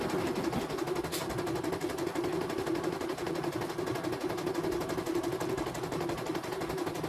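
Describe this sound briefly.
CNY portable embroidery machine stitching a design: a rapid, steady rattle of the needle bar and hoop drive.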